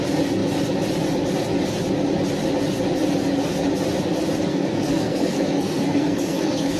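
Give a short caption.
Gravity-feed spray gun spraying pure thinner in a steady hiss, fading the edge of the new clearcoat into the old paint, over the continuous drone of the air compressor feeding it. It starts abruptly and runs without a break.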